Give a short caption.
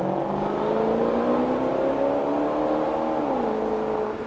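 Maserati GranTurismo's V8 exhaust under hard acceleration.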